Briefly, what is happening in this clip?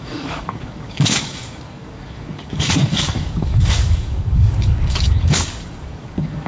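Swift swishes and snaps from a sword and loose clothing during fast, explosive sword movements: about ten sudden bursts at uneven intervals, two of them much louder than the rest, with soft shuffles of feet between.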